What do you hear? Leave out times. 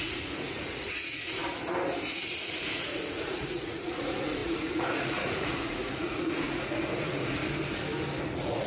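Bus body workshop noise: a steady hiss with rubbing and scraping, broken by several sudden knocks and clatters of tools and panels.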